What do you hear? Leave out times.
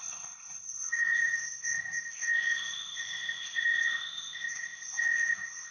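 Night chorus of calling animals at the river.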